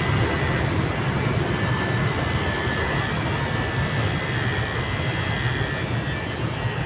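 Electric hair clippers running with a steady buzz while trimming a man's hair.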